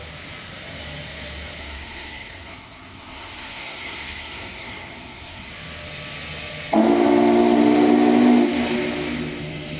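Union Pacific 844 steam locomotive drifting in with a steady hiss of steam venting around its front and wheels. About six and a half seconds in, a loud whistle chord of several notes at once sounds for about two seconds, then gives way to the hiss again.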